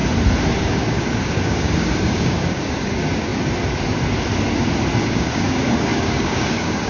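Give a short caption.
Sea waves washing and splashing against a stone seawall.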